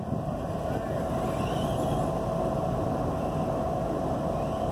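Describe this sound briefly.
Steady machinery hum with a constant mid-pitched tone over wind and outdoor noise, with two brief rising whines.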